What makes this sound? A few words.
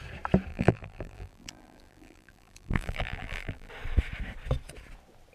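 water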